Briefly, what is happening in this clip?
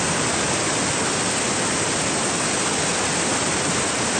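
Whitewater rushing steadily down an artificial slalom canoe channel: a loud, continuous, even rush of rapids.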